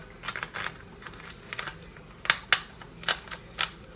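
Scattered short plastic clicks and taps as a plastic vinegar bottle is handled and its cap is screwed back on; the sharpest clicks come a little over halfway through.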